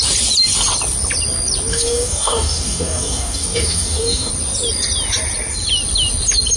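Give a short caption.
Wild birds chirping and calling.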